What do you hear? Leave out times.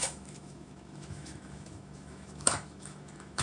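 Small cardboard box of Arm & Hammer baking soda being pried open by gloved hands: a few sharp cardboard snaps and crackles with light rustling between them.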